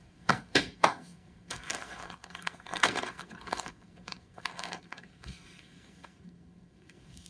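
Plastic zip-lock bag crinkling and rustling as it is handled and opened, with three sharp crackles about a second in; the rustling dies down over the last couple of seconds.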